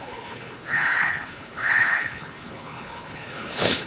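A bird calling outside twice, two short rough calls about a second apart. Near the end comes a brief clatter as a steel lid is set onto the pan.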